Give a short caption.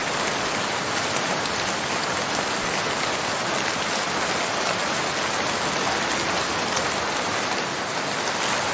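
Steady rain falling: an even, unbroken hiss of many drops, with no thunder.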